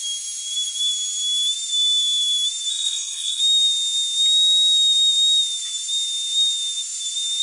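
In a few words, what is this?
rotary tool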